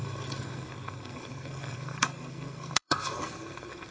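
A metal spoon stirs pieces of pork, kidney and heart cooking in a pot, over a steady sizzle. There is a sharp clink of the spoon about two seconds in and another about three seconds in.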